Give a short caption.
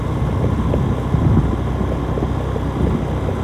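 Motorcycle running at a steady cruise, heard from the rider's seat with wind buffeting the microphone and a constant road hum.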